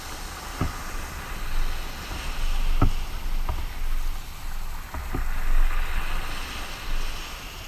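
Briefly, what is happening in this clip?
Surf washing and splashing around a sea kayak, with low wind rumble on the microphone.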